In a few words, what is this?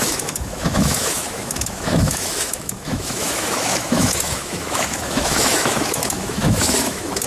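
water splashing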